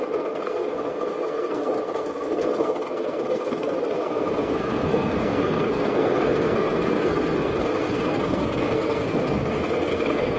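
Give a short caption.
Coal-fired live-steam miniature ride-on locomotive running along the track, a steady, rapid mechanical clatter of the engine and wheels on the rails.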